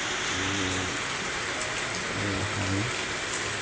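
Heavy rain pouring down, a steady dense hiss.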